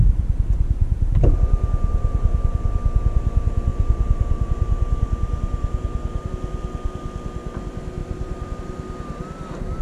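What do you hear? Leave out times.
Electric motor of a panoramic sunroof running.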